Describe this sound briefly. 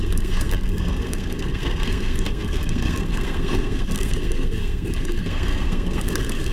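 Heavy storm wind and rain: a loud, steady low rumble of wind buffeting the microphone, with many sharp ticks of rain striking throughout.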